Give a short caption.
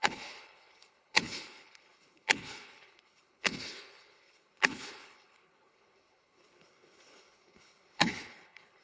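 Poll of a five-pound axe driving plastic felling wedges into the back cut of a standing pine.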